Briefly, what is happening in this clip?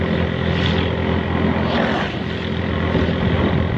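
Steady engine hum and road noise from a vehicle cruising at an even speed on a paved road.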